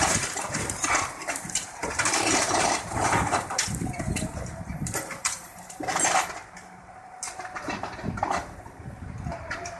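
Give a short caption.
Hydraulic excavator running while it tears down a cinder-block house, with repeated crashes and clatter of falling blocks and rubble.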